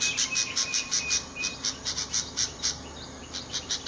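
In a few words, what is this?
bulbul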